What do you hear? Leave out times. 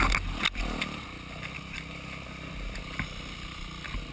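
Dirt bike engine ridden slowly over a rough trail, its pitch rising and falling as the throttle is worked on and off. Frequent sharp knocks and clatter come in clusters through the ride.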